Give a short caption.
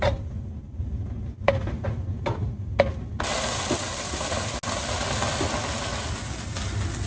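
Wooden spoon stirring lamb chunks and onions in an enamelled cast-iron pot, with a few short knocks of the spoon against the pot.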